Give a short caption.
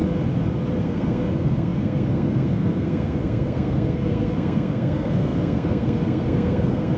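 Cabin noise of a Boeing 737-800 on final approach: a steady rush of airflow and engine noise with a steady hum.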